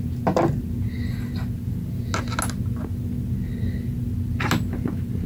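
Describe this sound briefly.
A handful of light, sharp clicks and taps from small metal tools and parts being handled on a wooden workbench, over a steady low hum.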